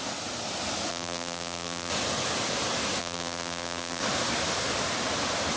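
Small waterfall cascading down rock steps, water rushing steadily, a little louder about a second in.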